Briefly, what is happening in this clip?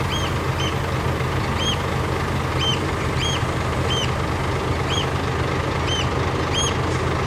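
Heavy diesel trucks idling in a queue with a steady low engine hum.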